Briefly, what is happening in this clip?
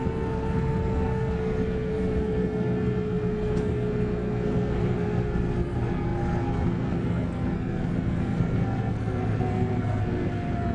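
Scania K280UB bus with its 9.3-litre five-cylinder Scania DC9 diesel and ZF Ecomat six-speed automatic, heard from on board under way.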